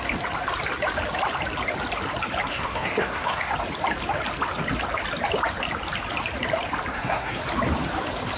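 Small, shallow woodland brook trickling steadily and faintly over rocks.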